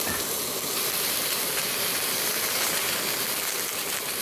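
Steak sizzling as it sears in a frying pan over a canister camp stove: a steady, even hiss.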